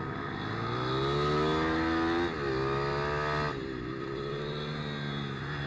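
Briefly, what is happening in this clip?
160cc pit bike's single-cylinder four-stroke engine heard onboard at race pace, revving up hard with a sudden drop in pitch at each upshift, and falling in pitch under braking into the corners, over and over through the lap.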